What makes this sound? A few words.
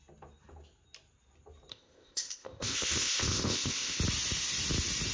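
pressure cooker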